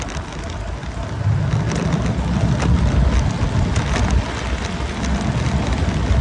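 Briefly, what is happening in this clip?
Wind buffeting the microphone and road noise while riding a bicycle along wet streets: a gusting low rumble over a steady hiss.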